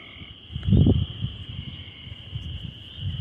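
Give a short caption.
Steady high trilling of a night insect chorus.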